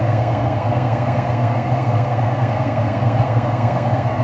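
Steady low hum of a running machine, even throughout with no clicks or knocks.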